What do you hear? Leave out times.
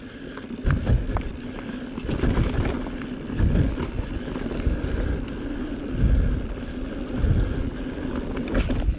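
Giant Trance mountain bike ridden along a dirt trail: knobby tyres rolling, chain and frame rattling.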